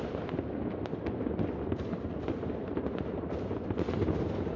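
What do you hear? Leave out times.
Many fireworks and firecrackers going off at once.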